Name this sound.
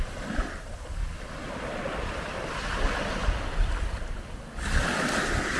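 sea waves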